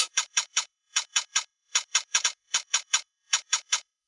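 Solo drum-machine hi-hat from Logic Pro's Ancient Space kit playing a syncopated pattern of short, crisp ticks, about four a second. The tail of a kick drum dies away at the start.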